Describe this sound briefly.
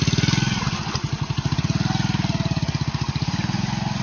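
Hero Honda single-cylinder four-stroke motorcycle engine running at low revs as the bike is ridden through shallow river water.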